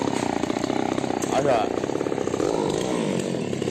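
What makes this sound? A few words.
chainsaw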